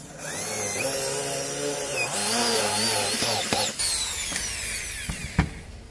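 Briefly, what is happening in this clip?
Handheld electric drill boring holes into a hardwood block, its motor pitch rising and falling as the bit bites and is eased off.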